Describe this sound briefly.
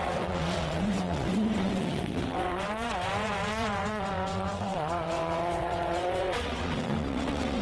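Rally car engine at high revs on a special stage, the pitch climbing and dropping sharply with gear changes and lifts as the car drives through.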